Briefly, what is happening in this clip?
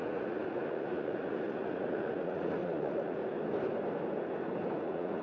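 Running noise of MTR West Rail Line trains, from two recordings mixed one to each stereo channel.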